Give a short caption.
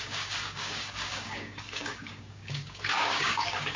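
Bathwater splashing and sloshing in a bathtub as hair is wetted, shampooed and rinsed by hand.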